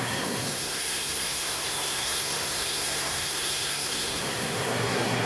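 A steady hiss, strongest in the high range. A low hum fades out shortly after the start and comes back near the end.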